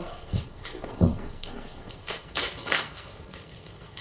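A deck of tarot cards being shuffled by hand: a string of short, soft card strokes at an uneven pace.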